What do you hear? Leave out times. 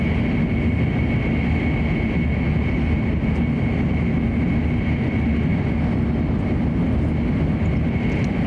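Running noise inside an E7/W7-series Hokuriku Shinkansen car at speed.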